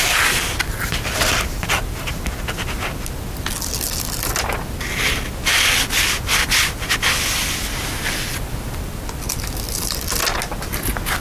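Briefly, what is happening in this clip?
A stylus rubbed over paper in runs of short, scratchy strokes with brief pauses between them, burnishing a rose design onto a journal page.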